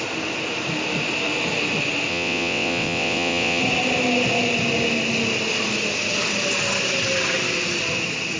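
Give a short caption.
Seibu 6000 series electric train with SiC-VVVF inverter running into the station and braking, its cars rushing past close by. The motor-inverter whine falls slowly in pitch as it slows, over a steady high tone.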